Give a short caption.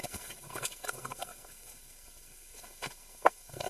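Small steel parts handled at a steel machine vise: soft clicks and light scrapes.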